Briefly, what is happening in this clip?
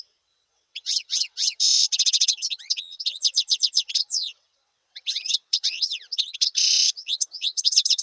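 European goldfinch singing.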